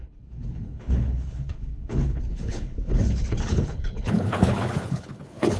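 Repeated knocks, cracks and rattling of wood and door panels as a barricaded apartment door is broken open by hand.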